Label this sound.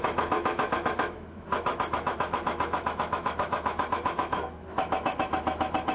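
hydraulic breaker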